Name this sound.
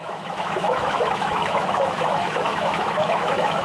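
fountain water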